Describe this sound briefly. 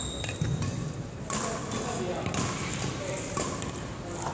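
Badminton rally.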